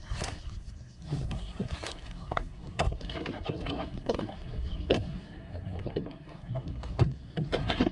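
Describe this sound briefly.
Sloshing and splashing in shallow water with many scattered knocks and clunks as a small fibreglass boat is handled and pushed off the shore.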